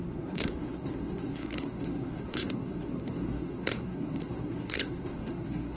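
Gracey 13-14 curette blade scraping in short working strokes against a plastic typodont molar, about one stroke a second.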